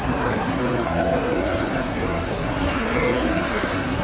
neoscenes: near Flinders Track 1
Melbourne VIC, Australia, 11 June 2011